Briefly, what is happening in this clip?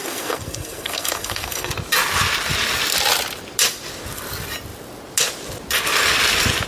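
Sand and grit poured from sacks into a steel wheelbarrow: repeated rushing pours and sack rustling, with many sharp clicks and knocks.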